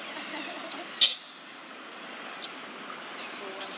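Baby macaques giving a few short, high-pitched squeaks, the loudest about a second in and another near the end.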